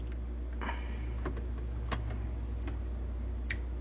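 Small plastic handling sounds as red plastic tubing is worked into a white plastic push-to-connect fitting: a short scratchy rustle about a second in, then several sharp little clicks, over a steady low hum.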